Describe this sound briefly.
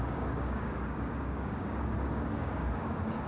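Busy city street traffic: steady road noise with the engines of passing vehicles.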